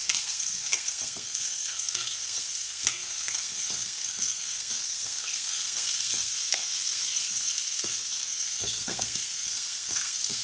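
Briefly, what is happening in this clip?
Hand squishing and kneading a wet mixture of raw rohu fish roe and chillies in a steel pan, small wet clicks and squelches over a steady sizzling hiss.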